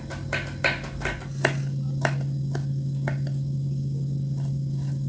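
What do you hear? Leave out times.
Kitchen work: a series of clinks, knocks and scrapes of utensils against pots and dishes.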